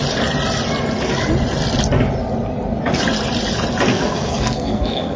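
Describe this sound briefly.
Water poured in a stream into a large steel pot of chicken masala, splashing into the liquid as water is added for cooking the rice.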